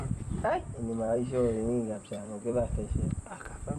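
People talking, over a steady high-pitched buzz of insects that runs without a break.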